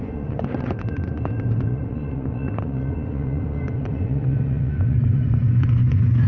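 Steady low engine drone heard from inside a car, swelling over the last two seconds as an approaching train draws near, with scattered light clicks.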